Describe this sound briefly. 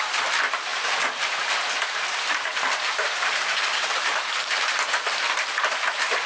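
Hailstorm: hailstones pelting down with rain, a steady dense clatter of countless small impacts over a rain-like hiss.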